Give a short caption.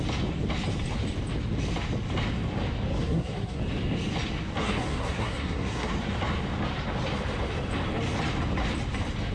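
Freight train of covered bogie hopper wagons rolling past close by, a steady rumble with a rapid, repeated clickety-clack of wheels over the rail joints.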